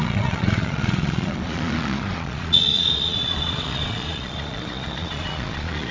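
Road traffic with vehicle engines running. A vehicle horn sounds suddenly about two and a half seconds in and fades over a second or so, and another horn sounds near the end.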